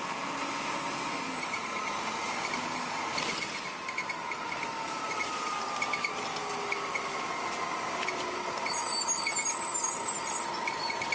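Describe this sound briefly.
The Detroit Diesel Series 50 inline four-cylinder diesel of a 1996 Nova RTS city bus, heard from inside the bus as it drives.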